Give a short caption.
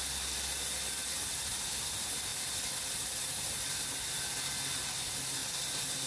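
A motor-driven vertical band saw runs steadily, its blade ripping lengthwise through a jackfruit-wood plank with a loud, continuous hiss over the motor's hum.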